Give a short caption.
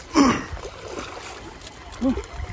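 A wet mesh fishing net full of weed handled in shallow water, with light splashing and rustling.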